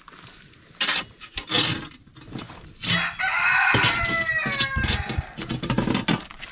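A rooster crowing: one long call starting about three seconds in, lasting around two seconds and falling in pitch toward its end. Several sharp, loud knocks come before it.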